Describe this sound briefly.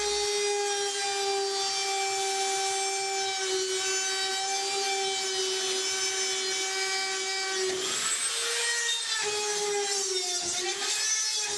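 A Dremel-type rotary tool running at high speed and cutting into the plastic hub of a dryer blower wheel stuck on the motor shaft. It makes a steady whine whose pitch sags and recovers several times as the bit bites into the plastic.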